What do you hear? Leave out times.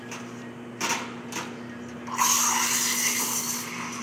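Commercial espresso machine: the pump starts a steady hum as a shot is pulled.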